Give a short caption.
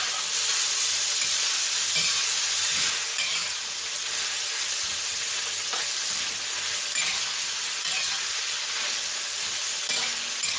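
Sliced onion, tomato and bell pepper sizzling in hot oil in a steel wok as they are stir-fried, with a spatula scraping and knocking against the pan now and then.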